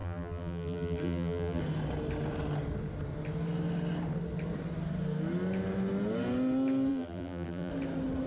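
Snowmobile engine running on the trail, heard from the rider's seat. It revs up in pitch about five and a half seconds in, drops back abruptly a second or so later, then runs steadily again.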